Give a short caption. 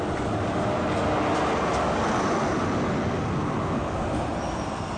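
An InterCity 125 High Speed Train, led by Class 43 diesel power cars, pulling out past the platform.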